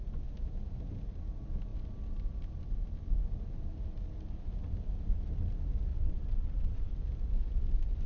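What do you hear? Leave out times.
Low, steady rumble of a car driving slowly on a wet road, heard from inside the cabin through a dashcam microphone.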